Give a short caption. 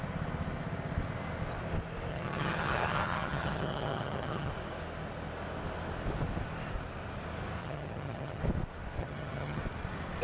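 Motorcycle riding in city traffic.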